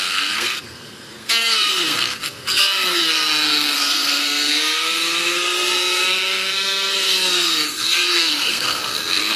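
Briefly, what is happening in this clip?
Handheld rotary tool with a small cut-off disc cutting through thin plywood inside a model glider's fuselage. The motor's whine sags in pitch each time the disc bites.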